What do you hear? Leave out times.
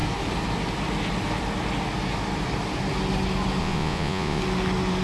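Heavy diesel engine of a truck-mounted crane running steadily while it holds a shipping container aloft.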